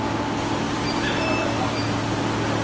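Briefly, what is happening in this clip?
Steady hum of the granulating machine's water chiller running, with a constant mid-pitched tone over a low drone, kept on so the crucible can cool after the induction power is switched off.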